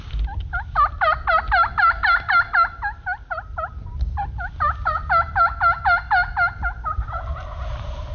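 Turkey yelping: two long runs of evenly spaced yelps, about four or five a second, each run of roughly a dozen notes, the second trailing off into a lower, fading sound.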